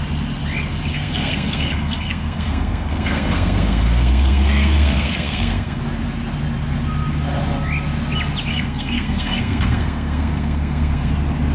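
A garbage truck's engine running down the street, its low rumble swelling about three and a half seconds in, with a short hiss near the end. Birds chirp now and then.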